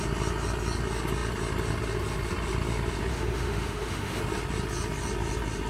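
Handheld gas torch running steadily, its flame jet blowing into a pellet stove's burn chamber to light the wood pellets and preheat the stove so it draws. A short sharp clink comes near the end.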